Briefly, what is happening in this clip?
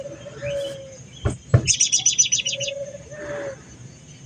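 Mourning doves cooing.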